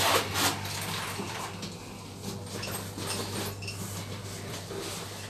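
Schindler passenger lift car running between floors: a steady low hum inside the car, with a few faint clicks near the start.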